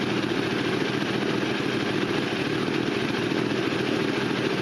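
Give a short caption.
Kawasaki sportbike's inline-four engine through an aftermarket titanium slip-on exhaust.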